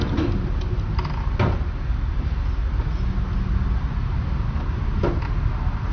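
Steady low hum of workshop background noise, with a sharp knock about one and a half seconds in and a lighter one about five seconds in as the soldering tools and solder spool are put down.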